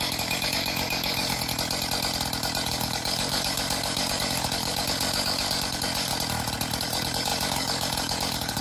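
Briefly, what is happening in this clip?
Stihl TS 800 two-stroke cut-off saw running at high revs with a 400 mm diamond wheel, wet-cutting a concrete pillar.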